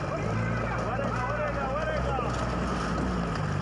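Toyota pickup truck's engine running at a steady low pitch as the truck works up a steep, rocky track, with men's voices shouting behind it.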